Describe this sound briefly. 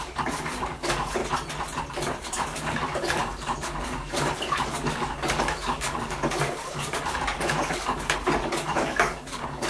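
Washing machine mid-cycle: the drum turns with wet laundry and water sloshing over a steady motor hum.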